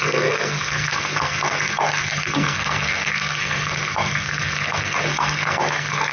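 Chicken pieces deep-frying in hot oil in a pan: a steady sizzle with scattered sharp crackles, as the fried pieces are lifted out with a wooden spoon and a wire skimmer.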